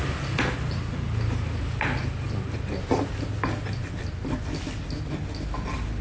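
Scattered clinks, knocks and scraping of a spoon and hands working a fish-paste mixture in metal mixing bowls, over a steady low hum.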